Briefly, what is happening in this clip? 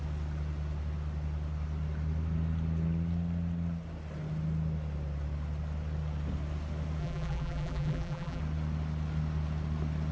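A motor vehicle engine running steadily at low revs.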